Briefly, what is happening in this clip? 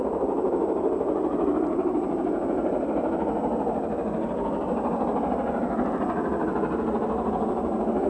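LMS Princess Royal class four-cylinder Pacific No. 6201 Princess Elizabeth working a train under steam, a steady rushing exhaust and train noise that grows louder as it approaches.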